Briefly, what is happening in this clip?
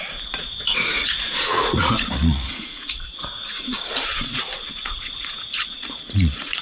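Sounds of a meal: chewing, and a spoon clicking on plates now and then.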